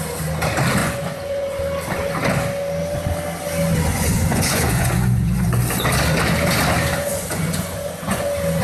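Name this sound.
track loader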